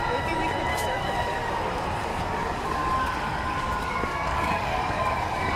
Soundscapes > Urban
NYC Marathon / 11.2.2025 12:18pm
Crowds cheering during the NYC marathon. Also: helicopters, muffled talking, playground sound, pigeons. Recorded by the participants of a puppet filmmaking workshop by The Stringpullers Puppet Co and the Green Feather Foundation for a film project.
cheering, crowd